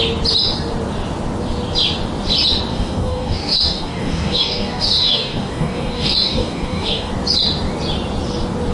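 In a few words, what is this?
bird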